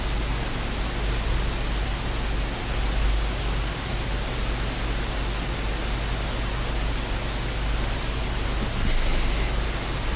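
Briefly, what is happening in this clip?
Steady hiss of static-like noise with a low hum underneath.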